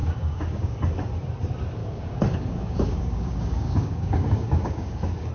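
City tram running past on street rails: a steady low rumble with scattered sharp clacks of the wheels.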